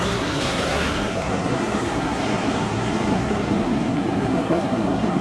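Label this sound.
engine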